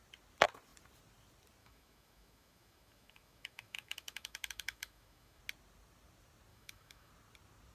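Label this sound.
glue gun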